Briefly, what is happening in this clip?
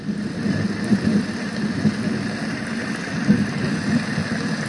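Letsfit sleep sound machine playing its built-in nature-sound recordings through its speaker.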